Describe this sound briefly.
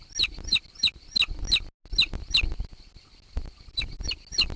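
Booted eagle chicks' begging calls.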